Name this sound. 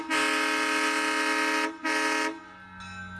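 train horn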